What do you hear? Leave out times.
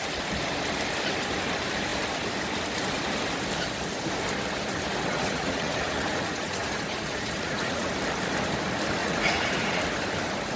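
Steady rain falling on trees and leafy garden plants: an even hiss of drops on the leaves.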